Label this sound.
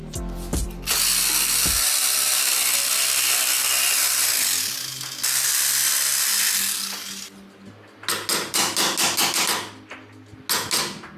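jigsaw and chisel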